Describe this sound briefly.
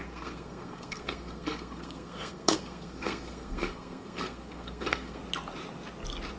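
Close-up chewing of crunchy Reese's Puffs cereal in milk: irregular crunches and bites as spoonfuls are eaten.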